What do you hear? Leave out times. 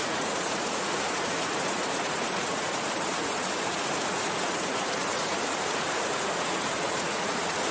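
Steady rain, an even hiss of many drops with no single taps standing out and no change in strength.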